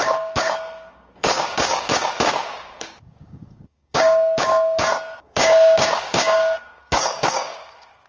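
Ruger American 9mm pistol fired in quick strings, about fifteen shots, with a pause of a second or so midway. Many shots are followed by a brief metallic ring from steel targets being hit.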